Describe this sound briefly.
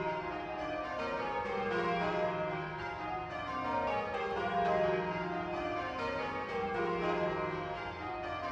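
A ring of church bells being rung in changes, the bells striking one after another in rows that step down in pitch, row after row without a break.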